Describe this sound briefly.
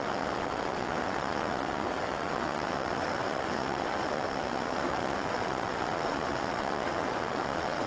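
Sky Cruiser 2400 radio-controlled plane in flight: a steady rush of airflow with its motor and propeller running at an even cruise, heard from the camera mounted on the plane.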